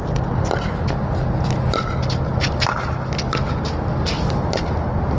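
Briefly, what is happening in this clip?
Pickleball rally.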